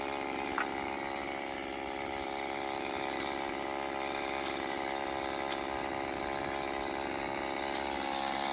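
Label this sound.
chainsaw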